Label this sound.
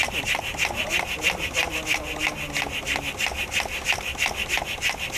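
air pump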